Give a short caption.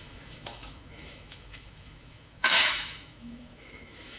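Shards of a broken ceramic plate being gathered up from a tile floor: a few light clicks.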